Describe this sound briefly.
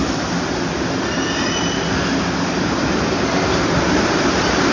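New York City subway train of R62A cars pulling out of the station and gathering speed.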